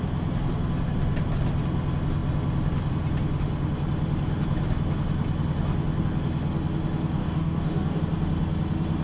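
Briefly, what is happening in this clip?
Septic truck's engine running steadily under way, heard from inside the cab.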